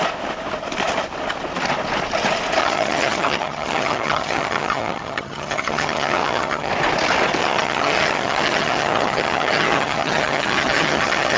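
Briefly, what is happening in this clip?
Cross-country skis gliding and scraping over a thin layer of fresh snow while being towed at speed: a steady rushing hiss with frequent light, irregular knocks.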